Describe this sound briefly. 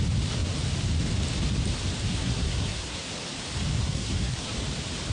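Wind buffeting the camera microphone in two long, uneven low rumbles over a steady hiss.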